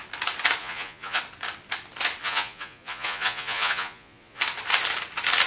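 GAN 354 M magnetic speedcube being turned at speed in a solve: rapid runs of plastic clicking turns broken by short pauses, stopping just before the end as the solve finishes.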